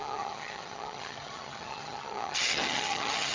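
Sliding passenger doors of a Tobu 9050 series train opening: a sudden loud hiss about two-thirds of the way in as the doors part and run open, over faint voices in the car.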